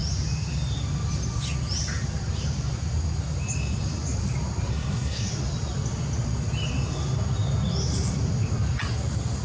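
Forest ambience: a steady low rumble under scattered short bird chirps and a steady high insect drone, with one sharp click about nine seconds in.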